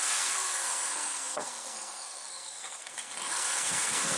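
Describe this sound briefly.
Handheld electric drill boring holes through a wooden board. Over and over, the motor's high whine rises to speed as the trigger is squeezed, the bit grinds through the wood, and the pitch falls away as the trigger is let go, with a few sharp clicks in between.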